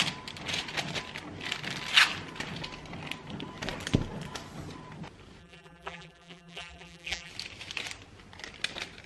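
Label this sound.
plastic bag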